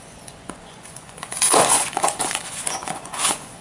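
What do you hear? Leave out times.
Plastic bag, clear plastic wrap and paper packing crinkling and rustling as a parcel is handled and unwrapped.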